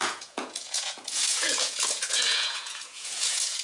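Handling a clear plastic handbag: its metal chain strap clinking and the clasps clicking as it is unhooked, with irregular knocks and rustles, the sharpest click at the very start.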